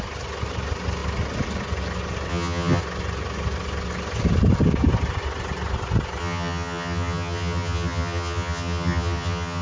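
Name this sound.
car engine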